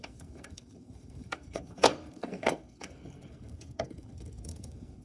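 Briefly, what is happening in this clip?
Scattered sharp clicks and light knocks from a motorized hood strut being handled and its socket ends snapped onto the ball studs.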